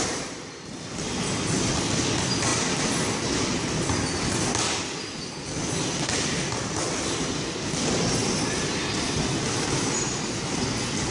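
Boxing gloves smacking against focus mitts in quick strikes, over a loud, steady rumbling noise that fills the whole sound.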